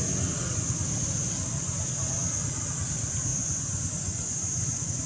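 Steady outdoor background noise: a low rumble under a constant high-pitched hiss, with no distinct events.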